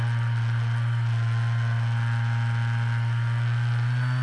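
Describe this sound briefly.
Electric motor and propeller of a Reely Phönix RC plane, recorded on board, droning steadily in flight.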